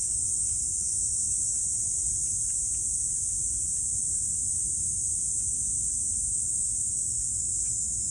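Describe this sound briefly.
A steady, high-pitched insect chorus shrilling without a break.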